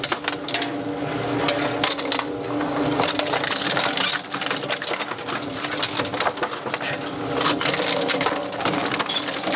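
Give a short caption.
Industrial twin-shaft shredder running, its interlocking cutter discs crunching and tearing hard drives into metal fragments: dense cracking and clattering over a steady motor and gear hum.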